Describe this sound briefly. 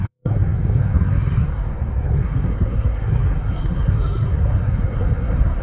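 Ducati Scrambler's air-cooled L-twin engine running steadily while riding.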